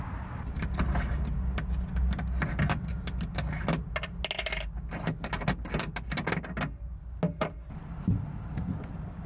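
Quick sharp metallic clicks and clinks, bunched together with a few single knocks near the end: a narrowboat's brass deck water-filler cap being unscrewed and a hose connector being fitted into the filler. A low steady rumble runs underneath.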